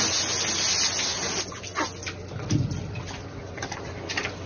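Water spraying hard from a hose, a loud hiss for about a second and a half that cuts off suddenly, followed by quiet background with a few faint knocks.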